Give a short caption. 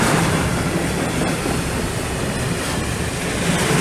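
Long freight train of Eaos open-top coal wagons rolling past.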